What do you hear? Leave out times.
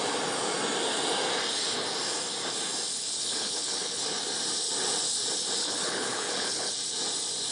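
Oxy-fuel brazing torch flame hissing steadily on a cast iron part as a flux-coated brazing rod is melted into a worn slot.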